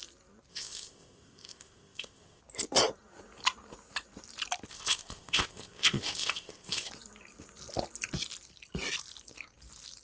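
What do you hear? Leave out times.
Close-miked eating by hand: fingers squishing rice and dal together on the plate, with chewing and irregular sharp crunches and mouth clicks.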